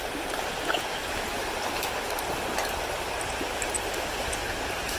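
Shallow, rocky brook flowing in a steady, gentle babble, with a few faint clicks.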